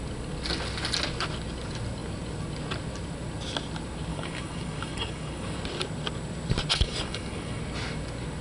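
Scattered light clicks and taps over a low steady background, with a quick cluster of sharp knocks about seven seconds in.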